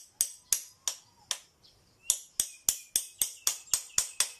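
Hammer tapping a tapered screwdriver-like wedge into the split of a motorcycle's fork clamp, about fourteen sharp metal-on-metal knocks: a few spaced taps, then a quick steady run of about four a second from about two seconds in. The wedge spreads the clamp so the stuck fork tube comes free.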